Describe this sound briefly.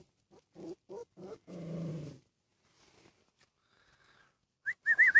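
Puppies making a string of short, low yips and grunts.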